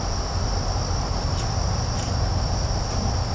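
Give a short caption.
Crickets trilling steadily in one unbroken high-pitched chirring, with a few faint clicks scattered through it.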